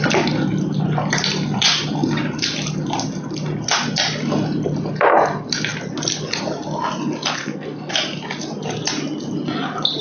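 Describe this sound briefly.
Close-up eating sounds: wet chewing, lip-smacking and sucking as two people eat braised pork leg with their hands, in irregular short smacks. A faint steady low hum runs underneath.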